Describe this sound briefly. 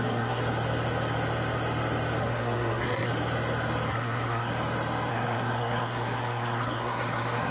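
A steady low rumble.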